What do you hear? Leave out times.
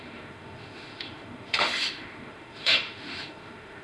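Cooked basmati rice being mixed by hand in a stainless steel tray, the tray giving scattered clinks and knocks.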